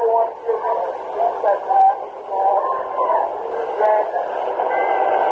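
A voice heard through a thin, narrow band with hiss, like an old tape or radio recording, ending abruptly near the end.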